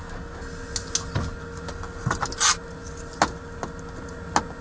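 Metal Coleman camp stove being opened and set up: scattered clicks and knocks of its lid and wind panels, with one louder clattering scrape about two and a half seconds in, over a steady low mechanical hum.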